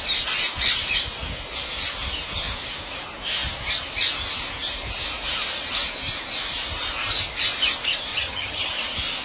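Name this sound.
parakeet flock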